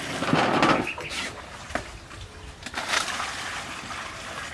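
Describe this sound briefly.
Water splashing as it is scooped with a plastic dipper from a large concrete water jar and poured into a metal basin of vegetables.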